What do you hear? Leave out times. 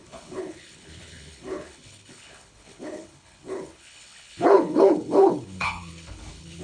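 Great Pyrenees barking at a window on guard duty: short, deep woofs in irregular runs, several in quick succession at a time, with brief pauses between runs. This is alert, territorial barking at something outside.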